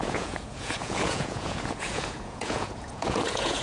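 A few faint, scattered knocks and clicks from a carbon fishing pole being shipped back and handled on a wooden fishing platform while a hooked fish is played.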